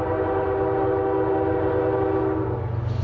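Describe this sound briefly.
Diesel freight locomotive's horn: one long blast, a short blast.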